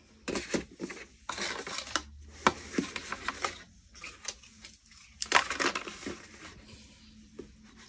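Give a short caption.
Handling of a plastic wall clock and its cardboard packaging: irregular rustles, scrapes and light knocks, coming in three busy spells with short pauses between them.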